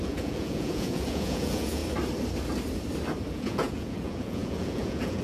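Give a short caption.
Sóller electric tram running along its track, heard from the open car: a steady low rumble of wheels on rails, with scattered sharp clicks and knocks as the wheels pass over rail joints.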